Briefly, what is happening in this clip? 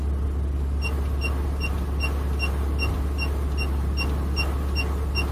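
A car's parking-sensor beeper sounds a steady series of short high beeps over the low hum of the idling car in reverse.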